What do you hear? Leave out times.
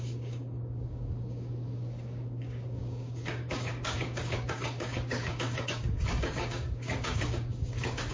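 Tarot cards being shuffled by hand: a few scattered card clicks.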